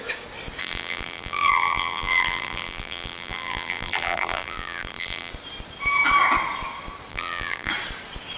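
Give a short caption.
Birds calling in the open.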